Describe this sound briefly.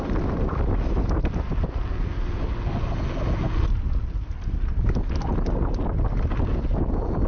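Wind rushing on the camera microphone as a mountain bike is ridden fast down a dirt trail, with tyre rumble and frequent short clicks and rattles from the bike.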